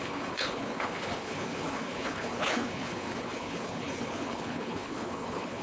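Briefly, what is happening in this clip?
A few light clicks and rattles of hands handling wiring and plastic parts inside a fan heater.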